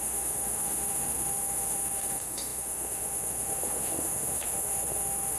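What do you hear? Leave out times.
Steady high-pitched insect chorus drones throughout, over a constant faint hum. A few light knife taps sound against a wooden cutting board as the fatty edges of pork chops are cut.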